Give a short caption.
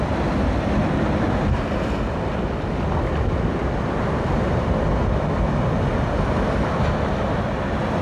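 Wind blowing over the microphone on top of sea surf washing against a rocky shore, a steady rushing noise.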